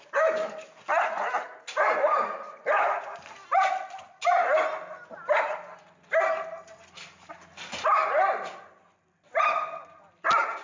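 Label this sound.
dog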